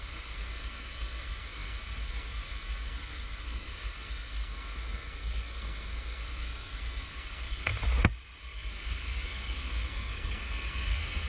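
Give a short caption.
Motorcycle riding: wind buffeting the microphone over the steady run of the bike's engine.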